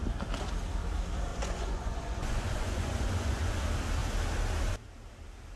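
Rushing water of a fast boat's churning wake with wind buffeting the microphone over a heavy low rumble. The noise drops sharply about four and a half seconds in to a quieter low wind and water rumble.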